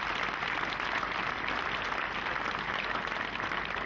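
Large crowd of people applauding, a dense steady patter of many hands clapping.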